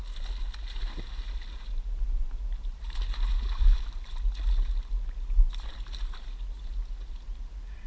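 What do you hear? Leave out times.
Wind buffeting the action-camera microphone as a low rumble, with bursts of a spinning reel winding in while a hooked fish is played.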